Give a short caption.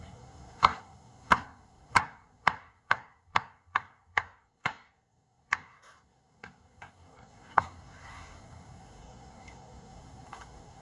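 A nakiri knife chops chilies on a wooden cutting board.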